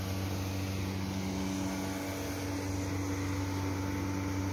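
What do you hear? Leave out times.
Industrial processing machine and its blower running steadily: a continuous electric-motor hum under the rushing air of the blower fan.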